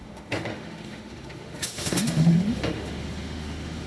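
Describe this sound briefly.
Rolls-Royce Merlin liquid-cooled V-12 aero engine starting.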